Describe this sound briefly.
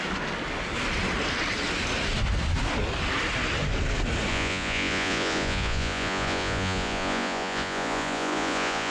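Cross-country skis sliding and scraping on icy snow.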